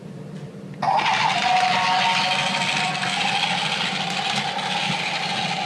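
LEGO Duplo battery toy train starting suddenly about half a second in, then running on its plastic track: a steady motor whir with a constant whine and the rattle of plastic wheels on the track.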